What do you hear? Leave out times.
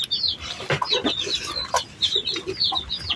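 Birds chirping in quick, high, continuous twitters, with a few faint sharp taps now and then.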